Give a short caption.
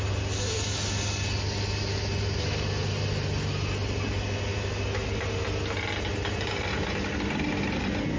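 ScotRail electric multiple unit moving slowly along a station platform with a steady low electrical hum.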